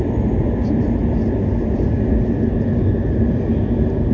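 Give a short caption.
Steady running noise of a Hokuriku Shinkansen train in motion, heard inside the passenger cabin: an even low rumble with a constant hum and a few faint clicks.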